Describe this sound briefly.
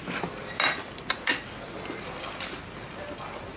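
Knife and fork clinking and tapping against a china plate at a meal. There are a few sharp clinks in small clusters.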